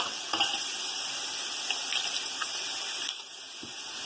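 Oil and masala sizzling faintly in the bottom of a hot metal cooking pot, a steady soft hiss, with a few light clicks and a couple of metal knocks against the pot near the end.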